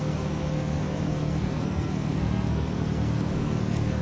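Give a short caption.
Steady low mechanical hum under an even hiss, unchanging throughout, from a building's air-handling system running.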